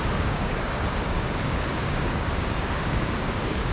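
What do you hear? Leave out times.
A shallow clear stream rippling briefly.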